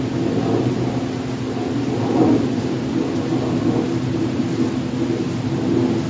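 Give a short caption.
Kamisori straight razor scraping faintly through about a week's stubble on the neck, over a steady low hum.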